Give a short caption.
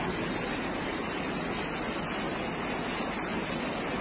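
Muddy floodwater rushing through a city street.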